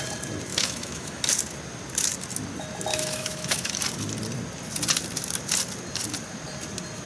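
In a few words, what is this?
bamboo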